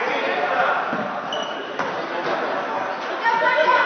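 Floorball game in an echoing sports hall: players' voices calling across the court, with a sharp click of a stick striking the ball about halfway through.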